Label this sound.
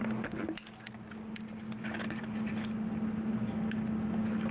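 hum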